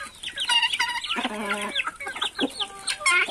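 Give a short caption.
Flock of chickens clucking while they peck at scattered corn: many short calls overlapping, with no pause.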